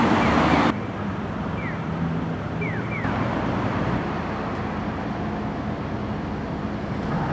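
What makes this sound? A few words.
train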